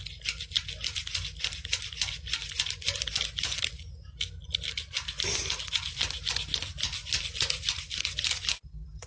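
A blade cutting through a bundle of stiff plastic wire cords: a dense run of small crackling snaps and rustles, with a short lull about halfway through.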